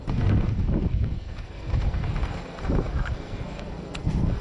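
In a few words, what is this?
fishing lure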